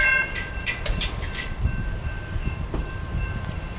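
A grade-crossing signal bell rings as the crossing gates lower, and a train horn sounds a steady chord that ends about half a second in. The bell strikes stop about one and a half seconds in, leaving a low rumble.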